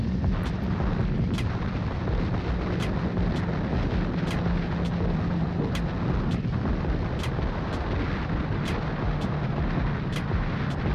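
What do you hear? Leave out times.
Motorcycle engine running at a steady cruising speed under heavy wind buffeting on the microphone.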